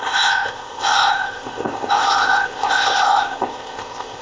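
Four short scraping rustles as a dark protective cover is worked off the compressor wheel of a BorgWarner EFR 9174 turbocharger.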